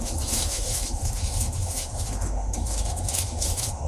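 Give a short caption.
Hands rolling soft flour tortilla wraps on a wooden board, one hand in a plastic food-prep glove: irregular soft rustling and small crinkles and taps, over a low steady hum.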